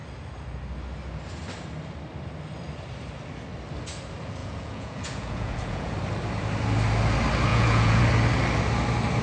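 Scania L94UB single-decker bus with its five-cylinder diesel engine approaching, passing close by and pulling away, the engine growing louder to a peak about three-quarters of the way through, then fading. Tyres hiss on the wet road as it goes by.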